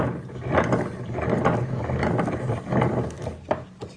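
Bench vise being wound shut on a wooden dowel: irregular scraping and rattling of the screw and handle, dying away about three and a half seconds in.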